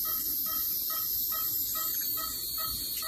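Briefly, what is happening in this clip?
Ultrasonic dental scaler working on a dog's teeth: a steady high-pitched whine.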